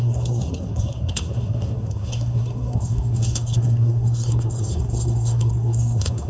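Snow pea vines rustling and crackling as pods are picked by hand, with a sharp snap about a second in and another near the end, over a steady low hum.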